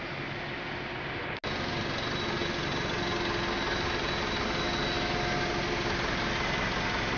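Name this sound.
forklift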